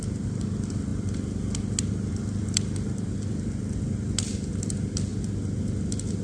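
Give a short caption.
Large bonfire of stacked branches burning, with irregular sharp crackles and pops over a steady low rumble.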